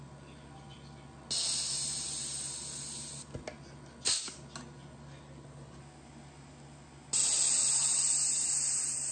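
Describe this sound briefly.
Pneumatic rivet squeezer setting rivets in an aluminium wing spar.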